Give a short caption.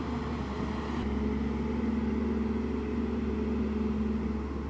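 JCB 205 NXT tracked excavator's diesel engine running steadily under load as it digs, its pitch wavering slightly.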